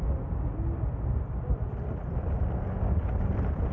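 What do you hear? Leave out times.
A vehicle on the move: a steady engine drone with road and wind rumble underneath.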